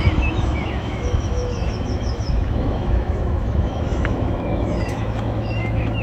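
Small birds chirping now and then, including a quick run of high chirps about half a second in, over a steady low background rumble.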